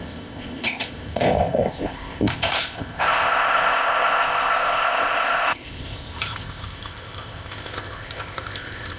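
A metal spoon clinks and knocks against a glass mug several times. Then a stainless gooseneck electric kettle heating water gives a steady rushing sound for about two and a half seconds, cut off suddenly. Near the end hot water is poured from the kettle into the glass mug, with a faint rising tone as it fills.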